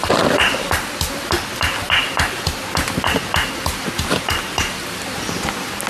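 Irregular sharp clicks and small wet tearing sounds from hands and a knife working in a raw plucked chicken as it is gutted, with a louder rustle about half a second in and another near the end.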